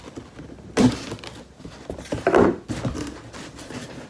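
Cardboard shipping box being slit and pried open along its taped seam with a small blade: scraping and rasping of packing tape and cardboard, with louder rasps about one and two and a half seconds in.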